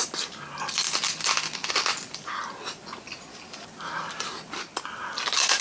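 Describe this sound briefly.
Close-miked eating: chewing and crunching bites into crispy deep-fried pork belly (lechon kawali) skin.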